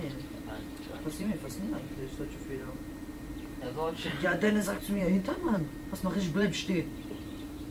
project: social ambiences/ listen to the people - in & outdoor nearfield recordings